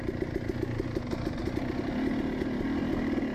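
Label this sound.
dirt bike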